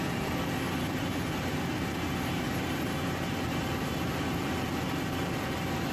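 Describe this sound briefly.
2006 Okuma V80R CNC vertical lathe with its table spindle running at 400 RPM: a steady machine whir with faint steady tones above it.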